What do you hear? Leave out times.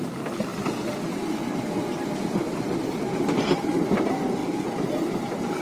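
Narrow-gauge wagons running on 2 ft gauge track behind a small industrial locomotive, heard from aboard the train: a steady rumble of wheels on rail.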